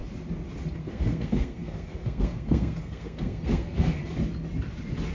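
Wildlife Express passenger train running along the track, heard from inside its open-sided coach: a steady low rumble and hum with irregular clacks and knocks from the wheels and running gear.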